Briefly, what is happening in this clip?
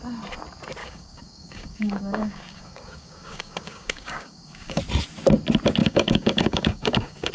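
Hands-on carpentry sounds from fitting and clamping wooden siding boards: scattered knocks and handling noises.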